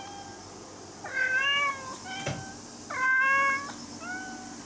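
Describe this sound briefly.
Two cats, one of them a brown tabby, trading high meows: about eight short calls in a row.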